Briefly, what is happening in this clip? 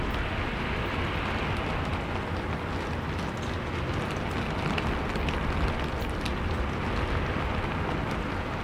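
Rain falling steadily, a soft even patter with a few sharper drop ticks.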